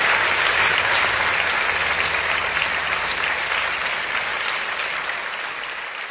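Large audience applauding, the clapping fading steadily away.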